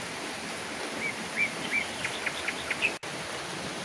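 Steady rain falling on garden foliage, an even hiss. A bird gives a quick run of short chirps from about a second in to about three seconds in, and the sound cuts out for an instant just after that.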